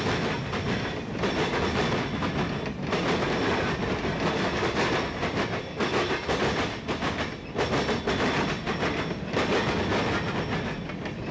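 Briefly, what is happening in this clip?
Freight cars of a Norfolk Southern mixed freight train rolling past, loud. Steel wheels clack over and over on the rail joints above a steady rumble.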